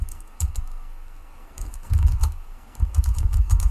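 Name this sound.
keyboard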